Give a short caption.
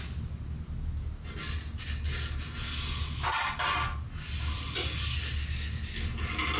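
Marker pen tracing along a foam board around an oil pan, giving short scratchy strokes.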